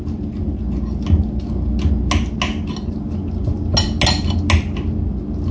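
Table knife chopping spinach in a bowl of beaten eggs, clinking and tapping against the ceramic bowl in a few sharp, irregular clicks that come louder and closer together from about three and a half seconds in, over a low steady hum.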